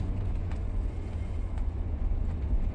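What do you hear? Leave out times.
Steady low rumble of a moving car's engine and tyres on asphalt, heard from inside the cabin.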